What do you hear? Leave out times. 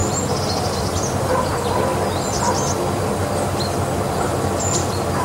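Small songbirds giving short, high chirps and calls, scattered irregularly throughout, over a steady background noise.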